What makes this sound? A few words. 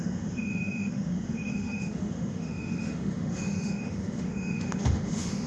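tram beeper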